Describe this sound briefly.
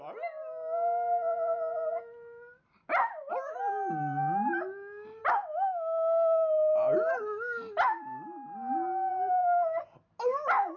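Small dog howling.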